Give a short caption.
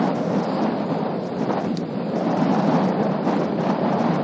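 Wind buffeting the microphone.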